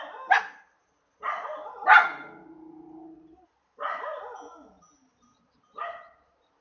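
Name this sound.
dog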